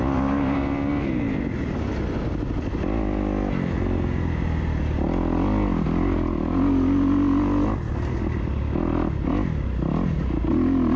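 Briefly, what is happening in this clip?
Dirt bike engine running under riding load, its pitch climbing and dropping again and again as the throttle is opened and closed and the gears change.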